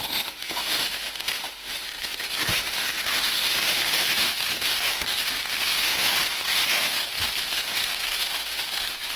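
Plastic and foam packaging wrap crinkling and rustling as it is handled and pulled off a Blu-ray player, with many short crackles and a couple of low knocks near the end.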